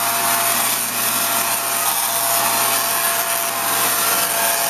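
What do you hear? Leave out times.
Large Tesla coil firing, its arcs making a loud, harsh, steady buzz.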